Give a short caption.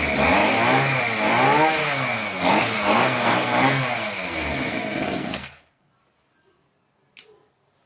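Small two-stroke engine driving a homemade angle grinder, revved up and down again and again as the throttle is worked.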